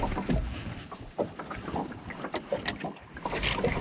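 Water slapping against the hull of a small boat drifting at sea, with wind on the microphone and scattered light clicks and knocks.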